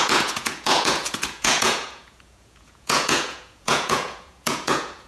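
Cardboard shoe box lid slapped by hand as a stand-in tambourine, playing the 'double' rhythm: sharp pops in quick pairs, flicked at the wrist. The pops stop for about a second midway, then start again.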